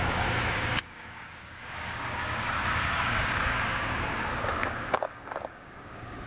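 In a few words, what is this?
engine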